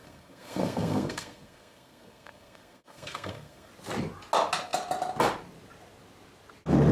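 Wooden furniture handling: a chair knocked and scraped across the floor at a table, with a shuffle about half a second in, a cluster of sharp knocks midway and a heavy thump near the end.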